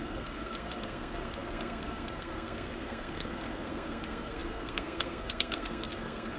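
Screwdriver tightening the screws of a plastic 20-amp, 240-volt plug housing: a few light clicks about half a second in and a quick cluster of clicks about five seconds in, over a steady background hum.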